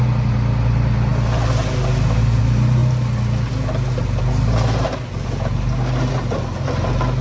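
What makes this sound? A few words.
diesel engine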